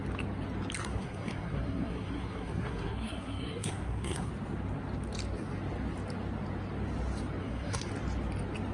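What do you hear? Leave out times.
Person biting and chewing a soft chocolate-cream-filled croissant, with scattered short sharp mouth clicks over a steady low hum.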